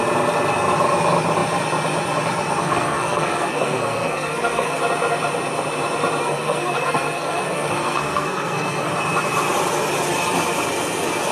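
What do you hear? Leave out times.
Vertical milling machine running.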